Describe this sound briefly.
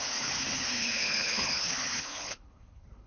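Cordless drill driving a homemade hole saw, a steel hose fitting with teeth ground into it, into a weathered wooden fence board around a nail.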